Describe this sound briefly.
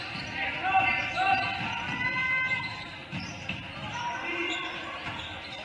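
Basketball bouncing on a hardwood gym court during play, with players and spectators calling out in the echoing gym.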